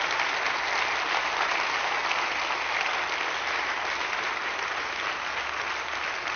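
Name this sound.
audience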